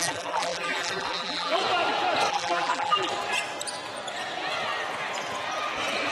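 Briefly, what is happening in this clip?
Basketball game sounds on a hardwood court: a ball bouncing, brief high squeaks of shoes on the floor, and players and onlookers calling out.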